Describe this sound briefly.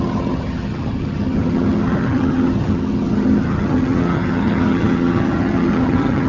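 ATV engine running while riding a trail, loud and steady, its pitch rising and falling several times as the throttle opens and closes.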